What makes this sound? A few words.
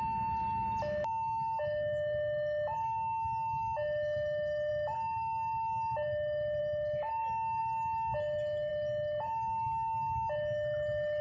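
crossing alarm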